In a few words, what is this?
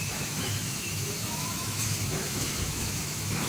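packing machine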